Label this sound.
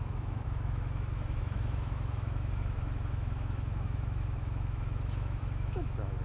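motorcycle engine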